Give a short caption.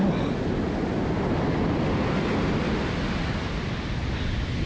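Ocean surf breaking and foamy wash running up the sand, a steady rushing noise, with wind buffeting the microphone.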